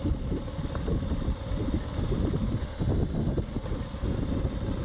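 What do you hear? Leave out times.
Single-cylinder engine of a 2002 BMW F 650 GS Dakar motorcycle running steadily at low trail speed, picked up by a phone mounted on the outside of the rider's helmet, with wind rumbling on the microphone.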